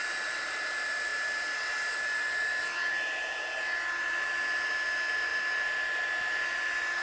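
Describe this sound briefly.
Craft heat gun blowing steadily, with a steady high whine from its fan motor, drying freshly stamped ink on cardstock.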